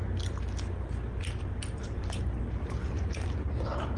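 Close-miked eating sounds of beef biryani eaten by hand: chewing with scattered sharp mouth clicks and smacks, over a low steady hum.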